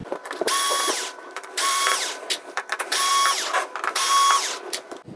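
Small electric screwdriver running in four short bursts, each lasting about half a second, with the motor whining up to speed each time. It is backing out the screws on a flat-screen TV's metal T-Con cover plate.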